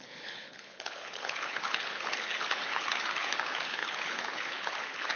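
Audience applauding, faint, many hands clapping together; it starts about half a second in and dies away near the end.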